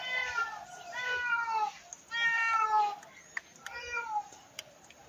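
A cat meowing four times, each meow falling in pitch.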